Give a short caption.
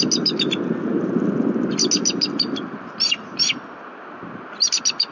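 Bald eagle calling in its high-pitched staccato chatter.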